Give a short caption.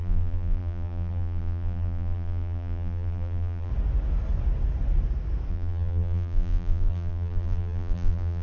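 Passenger train running along the track, heard from inside the carriage: a steady low rumble.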